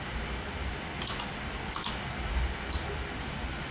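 Three faint computer mouse clicks, about a second apart, against near silence.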